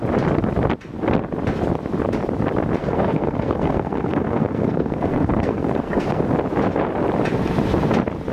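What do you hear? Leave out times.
Wind rushing over the microphone on a moving ferry's open deck, with the low rumble of the ship underneath.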